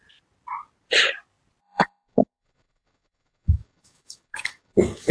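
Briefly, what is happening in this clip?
A woman's short breathy vocal sounds, not words.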